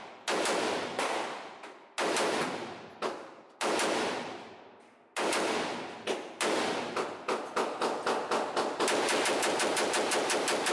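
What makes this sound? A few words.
rifle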